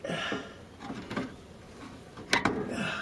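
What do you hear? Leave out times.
Pliers working a small retaining clip out of a riding mower's deck linkage: scraping and rubbing of metal.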